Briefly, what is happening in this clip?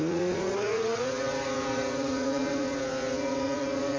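Modified 2006 Ski-Doo Rev 600cc two-stroke snowmobile engine running at lower revs.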